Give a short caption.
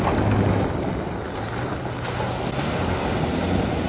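Toyota Tacoma pickup truck driving on a gravel road.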